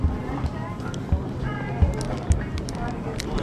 King Soopers, and Arapahoe - Grocs
CO, USA